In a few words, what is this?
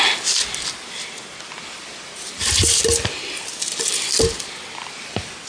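logs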